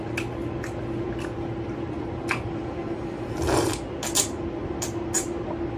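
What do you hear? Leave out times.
Drinking from a plastic cup: a scatter of small sharp clicks and clinks.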